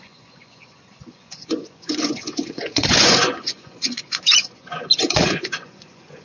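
Scarlet-chested parakeets moving about the cage, with several short bursts of fluttering and scuffling on the paper-lined floor and the seed dish, starting about one and a half seconds in and stopping near the end.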